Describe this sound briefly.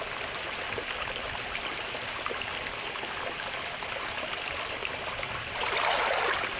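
Shallow water sloshing and splashing as a person wades and feels about in the water by hand, with three short bursts of splashing.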